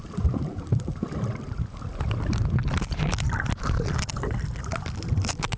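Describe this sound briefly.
Low, steady boat rumble with water gurgling and occasional knocks, heard from below the waterline.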